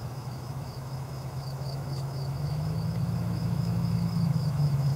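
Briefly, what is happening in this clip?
Light twin piston-engine propeller aircraft taxiing at low power.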